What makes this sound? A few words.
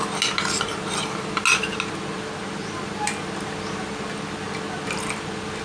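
spoon and bowl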